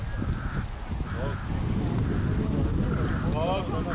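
Shouts from players and spectators at a youth football match, with a few raised voices near the end, over a steady low rumble.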